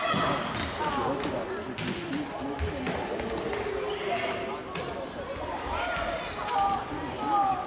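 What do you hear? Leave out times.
A ball being kicked and bouncing on a wooden sports-hall floor during a youth indoor football game. Players and spectators shout and call throughout, echoing in the hall.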